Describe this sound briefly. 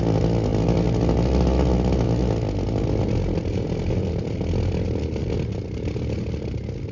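Twin valveless pulsejets mounted in a V ('V-twin') running together with a loud, low, pulsing drone.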